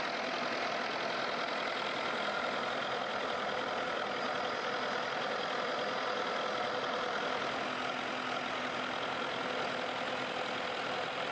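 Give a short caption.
Turbocharged LTZ T-40AM tractor's four-cylinder diesel engine idling steadily.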